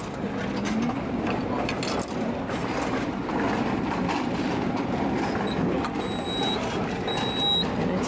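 Japanese meal-ticket vending machine beeping three times near the end, high steady beeps about half a second each, with a paper ticket waiting in the dispenser slot; the beeping signals that the ticket is ready to take. A steady hubbub of street chatter runs underneath, with a few sharp clicks early on as coins go in and the button is pressed.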